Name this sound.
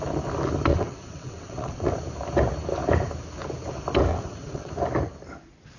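knocking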